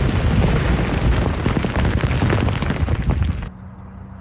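Aftermath of a rock blast: a continuous rumble with many sharp cracks as blasted rock and debris come down. It cuts off about three and a half seconds in to a faint steady hum.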